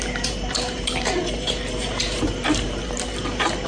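Close-up eating sounds: chewing and mouth noises with scattered soft clicks, the strongest near the end as noodles are lifted with a fork from a steel bowl, over a faint steady hum.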